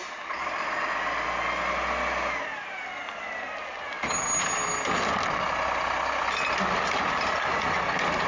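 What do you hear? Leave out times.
Mack LEU garbage truck with a Curotto-Can automated arm working recycling carts.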